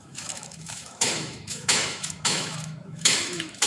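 Bamboo arrows being yanked in handfuls out of a straw archery target: about five sharp scraping rattles, roughly one every half second, each dying away quickly.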